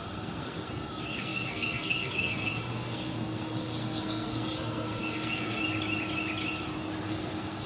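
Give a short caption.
Outdoor ambience of songbirds chirping and trilling on and off.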